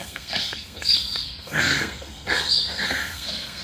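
Stifled, breathy laughter from a person, coming in several short airy bursts with no words.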